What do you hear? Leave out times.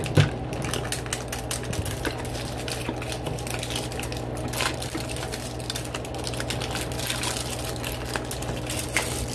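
Clear plastic wrapper being peeled and crinkled off a Mini Brands capsule ball.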